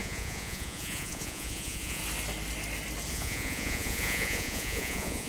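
Self-serve car wash pressure wand spraying soapy water onto a car: a steady hiss that swells about two-thirds of the way in, over a steady low mechanical hum.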